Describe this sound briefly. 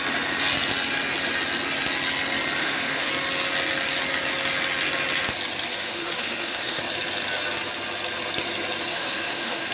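Belt-driven wood thickness planer running while red meranti boards are fed through it, a continuous loud machine drone. The sound changes abruptly a few times.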